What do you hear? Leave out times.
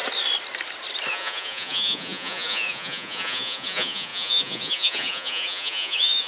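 Wetland bird chorus: many birds calling and singing at once in short overlapping chirps and trills.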